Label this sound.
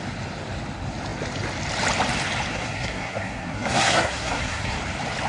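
sea waves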